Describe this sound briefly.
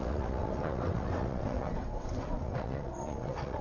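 Running noise inside the passenger car of a 287-series electric express train under way: a steady rumble with irregular wheel clicks over rail joints.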